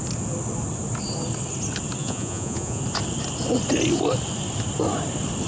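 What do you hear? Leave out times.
Steady high-pitched insect chorus, with a few faint clicks and short low sounds from the rifle being handled.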